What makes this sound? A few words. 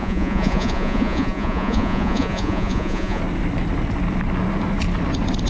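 wind noise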